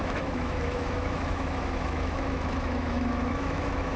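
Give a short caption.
JCB JS205 LC tracked excavator working.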